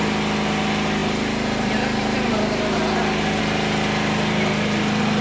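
XLNT 3500E 3 kW petrol portable generator running at a steady, even speed close by.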